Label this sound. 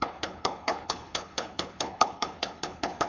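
hammer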